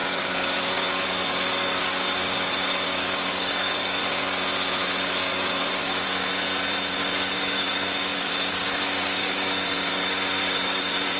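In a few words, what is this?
machine motor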